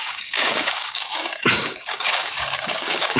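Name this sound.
leaves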